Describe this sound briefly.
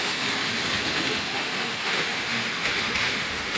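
Many battery-powered Plarail toy trains running at once on a multi-level plastic track layout: a steady, dense whirring and clattering of small motors and wheels on the plastic track.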